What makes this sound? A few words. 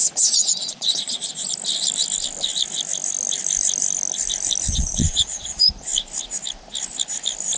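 nestling birds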